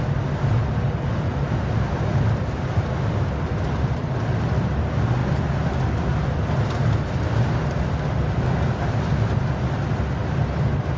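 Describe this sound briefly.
Steady engine drone and road noise inside a truck cab at highway speed, strongest in the low rumble.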